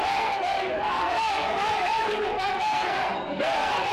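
Ringside crowd at a kickboxing bout shouting at the fighters, many men yelling at once, very loud and overlapping.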